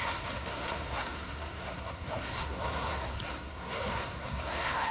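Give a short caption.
Radio-controlled speedboat running on a pond: a high-pitched motor note rising and falling in pitch with the throttle.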